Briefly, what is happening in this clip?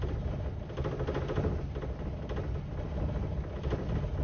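Ford Cortina engine heard from inside the cabin.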